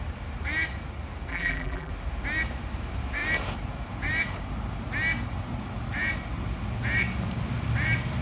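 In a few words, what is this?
duck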